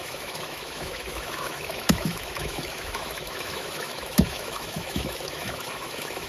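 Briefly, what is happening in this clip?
Steady trickle of running water, with irregular sharp knocks of a knife chopping into cassava roots as they are cut and peeled.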